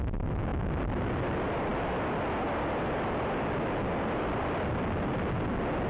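Loud, steady wind noise battering the microphone of a camera on a motorcycle riding along a gravel road, with the ride's rumble underneath; the rush grows heavier about a second in.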